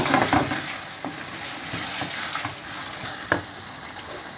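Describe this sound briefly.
Minced meat sizzling in a nonstick frying pan with chunks of onion and tomato just added, stirred with a wooden spatula: a steady frying hiss broken by sharp knocks and scrapes.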